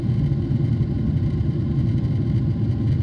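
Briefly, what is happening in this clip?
Steady cabin noise inside a Boeing 777-300ER climbing out after takeoff: its GE90 engines and the airflow over the fuselage heard as a loud, even, deep rumble.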